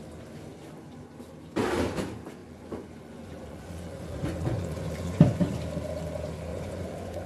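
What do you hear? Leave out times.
Water running into a soup pot as it is filled.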